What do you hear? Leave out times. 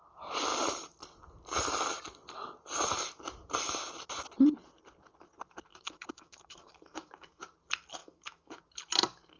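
A person chewing a crunchy green papaya salad with shredded vegetables and celery.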